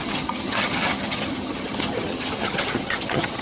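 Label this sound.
puppy paws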